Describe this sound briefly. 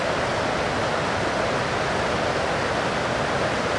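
Heavy rain falling as a steady, unbroken hiss that does not rise or fall.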